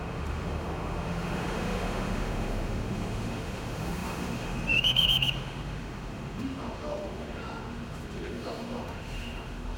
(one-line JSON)
{"title": "Taipei, Taiwan - Intersection", "date": "2012-01-08 21:07:00", "description": "Intersection, Rode NT4+Zoom H4n", "latitude": "25.04", "longitude": "121.52", "altitude": "18", "timezone": "Asia/Taipei"}